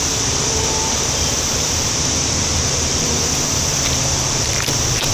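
Insects outdoors buzzing steadily in a constant high-pitched drone. Near the end, a few sharp scuffs and taps from the disc golfer's footsteps on the tee pad as he runs up and throws.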